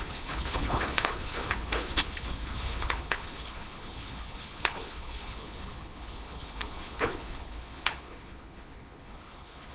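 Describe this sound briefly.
Steady rain with water running off a corrugated roof edge, single drops and splashes standing out now and then.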